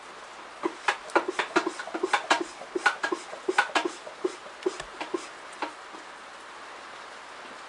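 Oil gurgling and dripping up into the cylinder head of a Ford 5.0L Coyote V8 as it is pressure-primed through the oil filter port, heard through the open oil filler hole. It is a quick, irregular run of small wet ticks and pops lasting several seconds, then it dies away. Oil reaching the head is the sign that the oiling system is priming.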